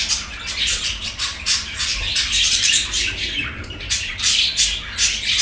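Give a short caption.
Lutino budgerigars chattering in courtship.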